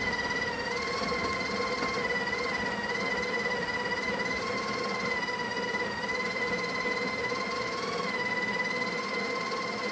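The Breville Barista Express BES870XL's built-in conical burr grinder running, grinding coffee beans straight into the portafilter: a steady whine that wavers slightly in pitch now and then.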